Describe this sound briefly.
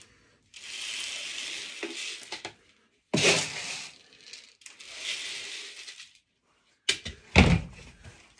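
Dry duck feed being scooped and poured into a container.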